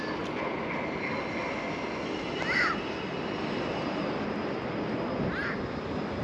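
Steady wind rushing over the microphone with outdoor city background hum, broken by two short chirps about two and a half and five and a half seconds in.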